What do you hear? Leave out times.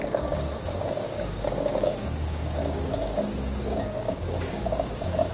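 7-Up lemon-lime soda poured from a can in a thin stream over ice into a glass jar, splashing steadily.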